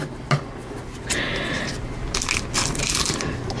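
Hockey card pack wrapper being handled and torn open. A few light clicks come first, then a crinkle about a third of the way in, then a dense run of crackling in the second half.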